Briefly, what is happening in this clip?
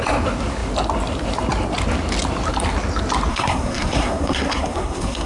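Crisp guava being bitten and chewed: soft, scattered crunches and clicks at a low level.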